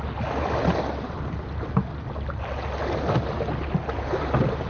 Sveio, Norwegen - Norway, Holsvik, rock crevice
On the rocks at the ford water. The sound of the water lapping in and out a deep rock crevice. A motor boat starting increases the waves.
international sound scapes - topographic field recordings and social ambiences